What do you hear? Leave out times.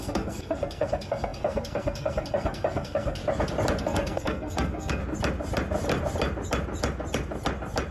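Mechanical power hammer pounding a red-hot steel axe blank on its die.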